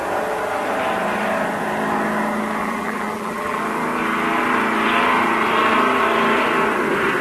Soundscapes > Urban
Loud truck muffler
One of Whitehorse, Yukon’s many, many "truckwits" accelerates in the medium distance on an otherwise quiet August evening. Recorded on a Zoom H2n in 150-degree stereo mode.
accelerate, riverdale, engine, yukon, muffler, whitehorse, field-recording, truck